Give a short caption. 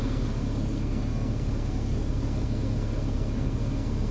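Steady low rumble of a car heard from inside its cabin while it idles and creeps in slow traffic.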